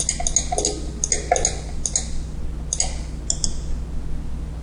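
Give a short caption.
Computer mouse clicking in quick runs of clicks with short pauses between, as lines are picked and trimmed in a CAD program.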